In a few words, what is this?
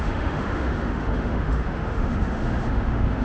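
traffic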